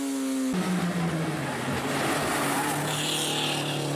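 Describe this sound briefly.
Racing car engines running at high revs through tight bends, one car after another.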